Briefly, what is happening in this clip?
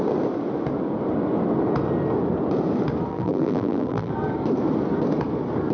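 Aerial firework shells bursting one after another.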